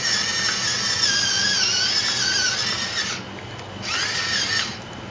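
Battery-powered electric pepper mill grinding mixed peppercorns: a high motor whine with a wavering pitch that runs for about three and a half seconds, stops, then runs again briefly about four seconds in.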